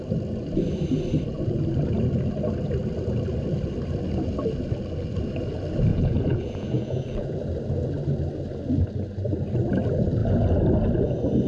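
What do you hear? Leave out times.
Underwater sound through a dive camera housing: a steady, muffled rumble of water rushing past in strong current.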